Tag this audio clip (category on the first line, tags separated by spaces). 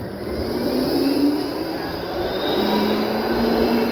Soundscapes > Urban
rail tram tramway